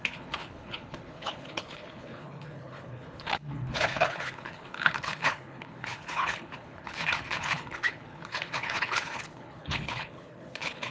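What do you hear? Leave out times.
Kitchen knife shredding a head of cabbage on a wooden cutting board.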